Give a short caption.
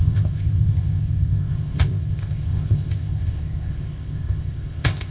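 Small motorcycle engine running steadily.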